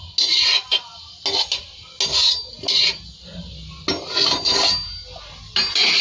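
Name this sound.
spoon scraping pan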